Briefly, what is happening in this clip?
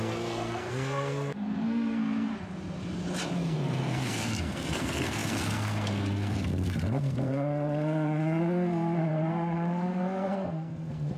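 Rally car engines at high revs on a gravel stage, one car after another, with gear changes and the hiss of sprayed gravel. The engine pitch climbs and drops as the cars shift and pass, and the sound switches abruptly from one car to the next several times.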